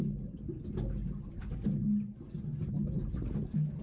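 Small boat on choppy water: a low rumble with scattered knocks, as wind and waves work against the hull.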